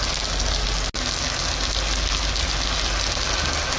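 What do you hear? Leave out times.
Diced butternut squash, onion, tomato and peppers frying in oil in a pan: a steady sizzle with fine crackles.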